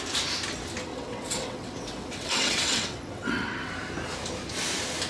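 Handling and rustling of a small plastic bag of RC hardware (connecting rods and ball links), with one sharp noise about two and a half seconds in that is the loudest sound.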